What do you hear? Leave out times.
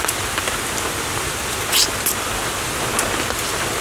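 A man eating cooked fish by hand: short sharp clicks and smacks of biting and chewing, scattered irregularly over a steady hiss.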